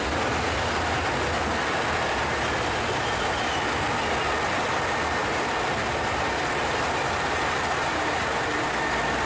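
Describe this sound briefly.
JR West KiHa 189 series diesel express train running past along the platform.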